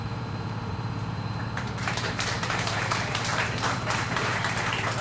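Cruise boat's engine running with a steady low hum, and from about one and a half seconds in, sparse light applause of scattered sharp claps.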